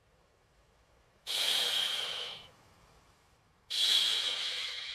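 A woman's slow breaths close to the microphone, two long airy breaths a couple of seconds apart.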